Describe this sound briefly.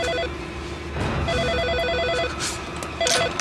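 Antique-style rotary telephone ringing with an incoming call.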